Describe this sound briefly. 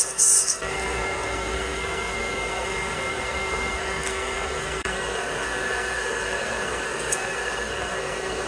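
Electric nail drill (e-file) with a small bit grinding gel from around rhinestone parts on a fingernail: short stop-start bursts of high, hissing grinding over the motor's steady whine.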